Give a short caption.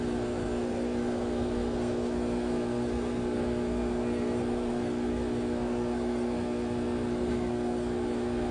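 A steady machine hum at one unchanging pitch.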